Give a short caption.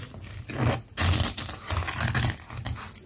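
Crisp breadcrumb-coated fried potato rolls being handled and lifted in a frying pan: irregular crackling and scraping of the crunchy crust against the pan.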